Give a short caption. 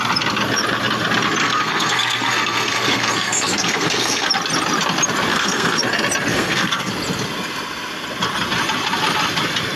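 Diesel engine of a Komatsu D31PX crawler dozer running under steady load, with metallic rattling from the tracks.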